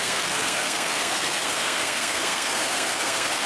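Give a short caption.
Summer rain shower falling steadily on dry ground and bare shrubs, an even, unbroken hiss.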